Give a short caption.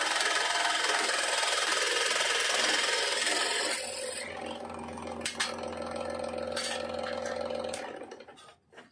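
Scroll saw running, its fine reciprocating blade rasping through a thin etched metal plate over a steady motor hum.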